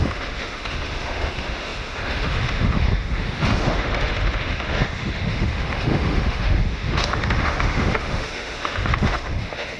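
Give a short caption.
Wind buffeting the microphone and knobby mountain-bike tyres rolling fast over loose gravel and dirt, with frequent small clatters and knocks from the bike over the rough ground.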